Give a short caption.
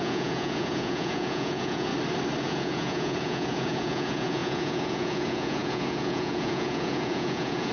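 B-17's Wright R-1820 Cyclone nine-cylinder radial engines idling steadily, propellers turning, at an even, unchanging level.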